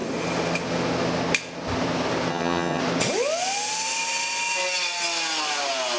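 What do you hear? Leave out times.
Electric angle grinder with a cutoff wheel cutting through a fiberglass boat seat base, a steady gritty cutting noise.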